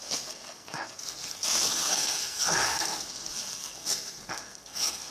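Footsteps crunching and brush rustling on a steep woodland descent, with sharp snaps of twigs and leaf litter. There is a louder burst of rustling about one and a half seconds in. A few short vocal sounds are mixed in, one about two and a half seconds in dropping in pitch.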